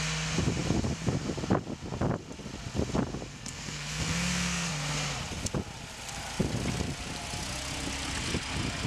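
Military jeep engine running as the jeep drives off-road over rough, grassy ground, with a short rise and fall in engine speed about four seconds in. Frequent knocks and rattles from the jeep bumping over the uneven ground, over a steady hiss.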